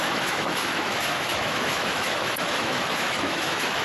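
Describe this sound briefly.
Hailstorm: large, egg-sized hailstones and rain pelting down steadily, a dense patter of impacts on the wet ground.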